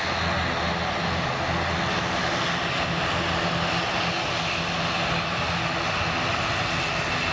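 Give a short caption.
An ATR 72-600's two Pratt & Whitney PW127 turboprop engines running steadily with propellers turning: an even drone with a high whine on top.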